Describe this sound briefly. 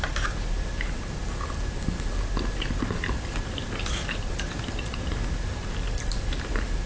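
A metal spoon scraping and clicking against the inside of a small plastic gelatin cup, with soft mouth sounds of eating spoonfuls of the gel. The sounds are faint and scattered.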